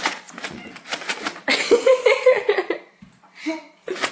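A person laughing in quick breathy bursts, with a longer voiced, wavering stretch of laughter in the middle.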